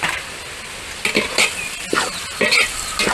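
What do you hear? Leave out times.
Chopped onions, shallots and green chillies sizzling steadily in oil in a stainless steel pot.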